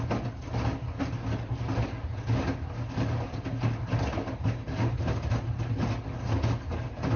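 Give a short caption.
Front-loading washing machine in its wash phase: the drum turns with a steady low motor hum while wet laundry tumbles and water sloshes, with irregular soft thuds and splashes.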